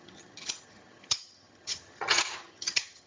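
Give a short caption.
Brass Vachette Atlas padlock and its key being handled.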